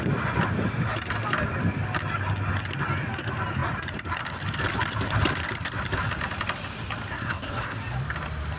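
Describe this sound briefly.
Road and engine noise of a moving vehicle, heard from inside it as it drives along: a steady low hum under a rushing noise.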